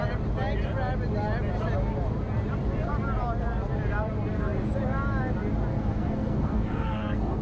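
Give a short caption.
Steady low drone of a skydiving jump plane's engine and propeller heard inside the cabin in flight, with voices talking and shouting over it.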